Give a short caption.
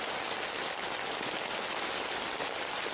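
Steady rain falling on a surface: an even hiss with many small individual drop taps scattered through it.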